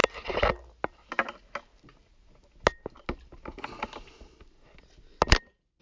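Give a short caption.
Hand work on a Ducati 848's radiator as it is dropped forward off its mount: scattered clicks, knocks and scrapes of plastic and metal parts.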